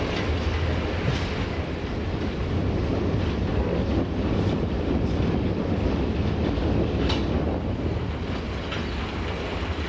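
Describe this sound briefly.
Railway freight wagons rolling along the track: a steady rumble with wheels clattering over rail joints, and now and then a brief wheel squeal.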